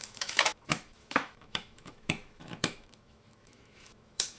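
Handling a SATA cable and its plastic wrapping in an open desktop case: a quick rustle, then a run of sharp plastic clicks and taps as the cable is worked in, with a louder click near the end.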